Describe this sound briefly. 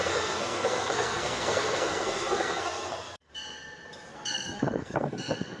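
An Amtrak passenger train passes on a far track.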